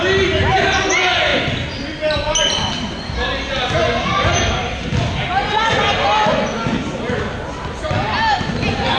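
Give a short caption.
A basketball bouncing on a hardwood gym floor during a youth game, with spectators' and players' voices calling out, all echoing in a large gym.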